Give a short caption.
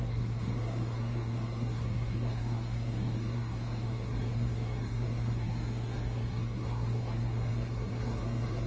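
Steady low machine hum in a subway station, holding one pitch with no train arriving or departing.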